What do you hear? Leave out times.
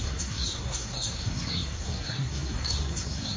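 Rural outdoor ambience.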